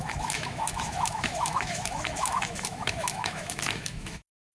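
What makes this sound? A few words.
skipping rope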